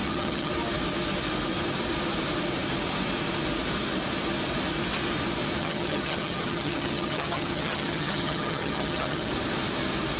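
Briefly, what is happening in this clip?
C-17 cargo aircraft running on the ground: a steady roar with high whining tones, heard from inside the open cargo bay.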